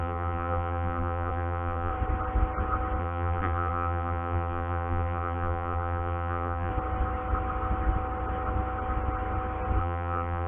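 Steady background hum made of several held tones over a low rumble, unchanging throughout, with no other distinct sound.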